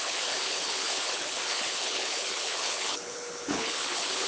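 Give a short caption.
Table saw running steadily with a loud, even whir.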